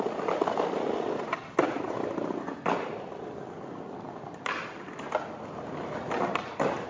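Skateboard wheels rolling over brick pavers, a continuous rumble broken by sharp clacks of the board: the loudest about one and a half seconds in, with several more spread through the rest.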